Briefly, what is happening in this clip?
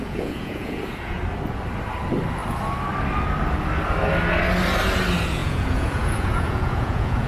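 Road traffic on a multi-lane street: cars and trucks passing.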